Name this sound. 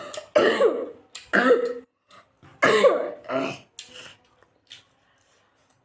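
cough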